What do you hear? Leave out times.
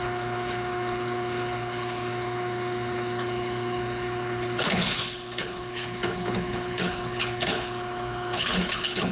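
Steady machine hum, made of several tones, from a hydraulic U-bolt bender's power unit running.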